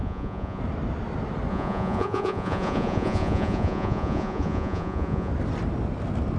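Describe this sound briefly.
Heavy truck's diesel engine running loudly and steadily.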